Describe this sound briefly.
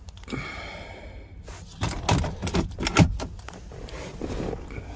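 A key, or a bunch of keys, jangling and clicking as it is handled, with many irregular knocks and rattles. There is no engine or starter running.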